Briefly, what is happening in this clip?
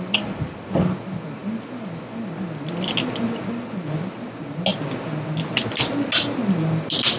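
Hands releasing a MacBook LCD's LVDS and camera cables.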